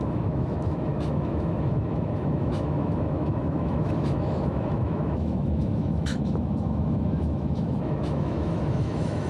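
Steady road and engine noise heard inside the cabin of a car moving at highway speed, a constant low rumble.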